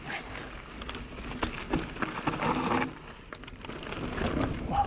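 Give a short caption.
Mountain bike rolling down a dirt forest singletrack, the tyres rumbling over dirt and roots, with frequent knocks and rattles from the bike over bumps.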